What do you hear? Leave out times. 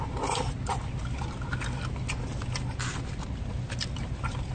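Close-up eating sounds of sundae gukbap: chewing and slurping, with light clicks of chopsticks and spoon against plastic bowls, over a steady low hum.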